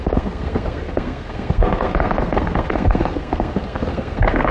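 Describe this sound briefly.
Horses galloping.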